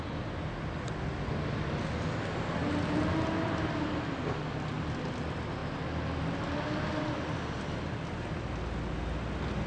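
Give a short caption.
Scania R 500 V8 diesel truck with open exhaust pipes pulling away and accelerating through its gears, the engine note rising in steps.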